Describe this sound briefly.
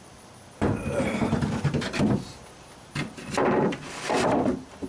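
A plywood deck board knocking against a fiberglass boat hull and scraping as it is pushed down and slid into place.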